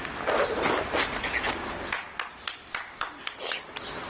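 A quick, even run of six sharp clicks, about four a second, starting about two seconds in, followed by a short hiss.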